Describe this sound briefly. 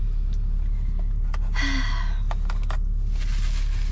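Steady low rumble of a car cabin.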